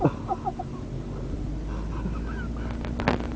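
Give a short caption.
Steady low rumble of a car driving at motorway speed, heard from inside the cabin.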